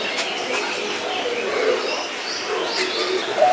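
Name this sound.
bird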